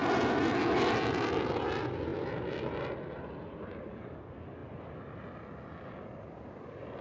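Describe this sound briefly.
RAF Eurofighter Typhoon flying a display with afterburners lit.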